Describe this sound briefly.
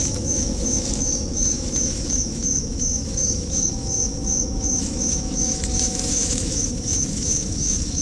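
A cricket calling: a steady, high-pitched chirping with an even pulse, running unbroken over a low background hiss.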